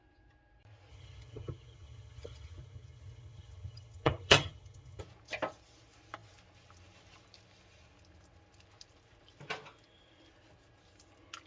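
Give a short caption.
Wooden spoon stirring greens in an enamelled cast-iron pot, knocking against the pot now and then with single sharp knocks.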